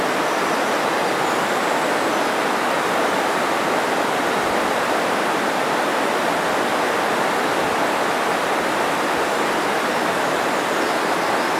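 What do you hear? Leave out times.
Steady rush of a mountain stream's flowing water.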